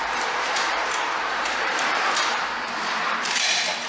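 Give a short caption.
A metal hand tool knocking and scraping at a wooden door frame while old paint and wood are worked back.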